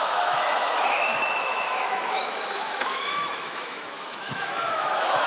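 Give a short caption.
Badminton rally.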